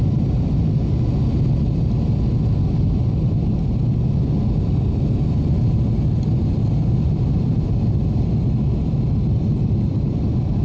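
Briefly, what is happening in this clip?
Jet airliner cabin noise during the takeoff climb: the engines and airflow making a steady, loud low rumble.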